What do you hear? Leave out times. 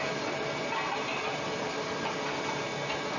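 Chain-link production line machinery: a steady hum with scattered metallic clanks and knocks from the furnace, bending and pressing machines.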